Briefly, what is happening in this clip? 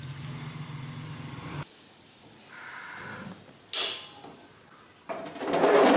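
A wire whisk stirring a liquid mixture in a saucepan, with liquid sloshing and light ticks of the whisk against the pan.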